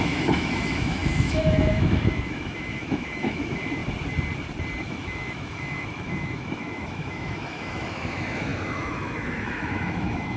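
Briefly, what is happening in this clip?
Manx Electric Railway tram and its open trailer car passing close by on the track, a rumble that grows louder as they go past, with the wheels clicking over the rail joints.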